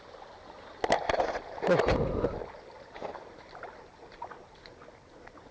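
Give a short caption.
Water sloshing and splashing, as of feet wading through a shallow stream, over a steady background of running water.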